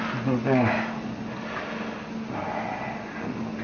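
A man's voice briefly in the first second, then quiet room tone with a faint steady hum.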